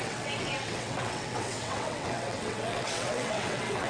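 Indistinct voices in a large room over a steady low hum, with two sharp knocks, one about a second in and one about three seconds in.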